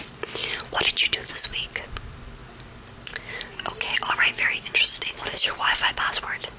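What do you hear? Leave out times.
Close-up whispering into a microphone, in several short phrases with pauses between them.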